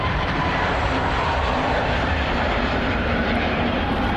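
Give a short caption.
Airbus A321neo airliner's twin turbofan jet engines at takeoff thrust during the takeoff roll and liftoff.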